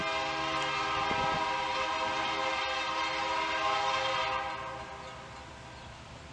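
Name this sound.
steam whistle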